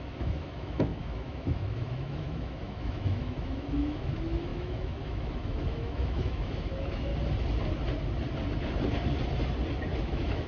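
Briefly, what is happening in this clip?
R62A subway car heard from inside as it pulls away.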